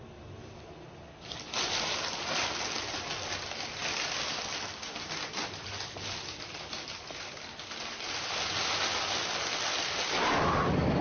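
Plastic bag crinkling and rustling as it is handled and pulled open, with many quick crackles, starting about one and a half seconds in. Near the end it gives way to a louder, steadier street noise.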